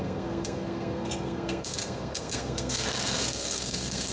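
Stick (MMA) welding arc on a steel pipe-to-elbow joint, run with a 2.5 mm electrode at 110 A. A few sharp clicks come as the electrode is struck. About three seconds in the arc catches and burns with a steady crackling hiss while a tack weld is laid.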